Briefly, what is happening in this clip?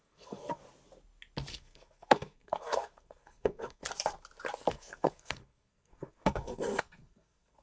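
Sealed trading-card boxes being handled and their plastic wrap cut and torn open: a run of short, irregular crinkles, scrapes and tears with the odd knock of cardboard.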